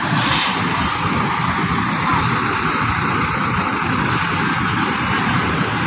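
Diesel coach engines running steadily as buses manoeuvre on a quay, an even, unbroken engine and outdoor noise.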